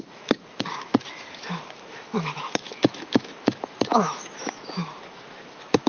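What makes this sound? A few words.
digging stick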